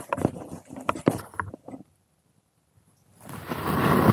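Rustling and brushing of clothing and ground-blind fabric close to the microphone as the hunter moves. About two seconds in, everything drops out for a second, then one louder swish of fabric lasting about a second comes near the end.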